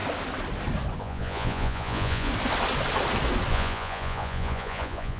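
Water rushing and splashing along the bow of a sailing trimaran's hull as it cuts through the waves under sail, with wind buffeting the microphone. A brief louder knock comes about three and a half seconds in.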